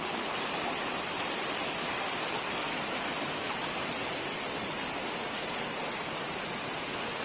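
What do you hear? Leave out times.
Small forest waterfall pouring into a rocky pool.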